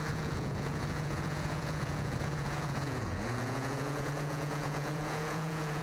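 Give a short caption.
Small quadcopter drone's electric motors and propellers buzzing steadily close to the on-board camera microphone.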